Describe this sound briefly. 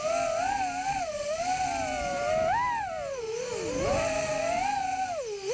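Micro FPV quadcopter's motors and propellers whining, the pitch rising and falling continuously with throttle.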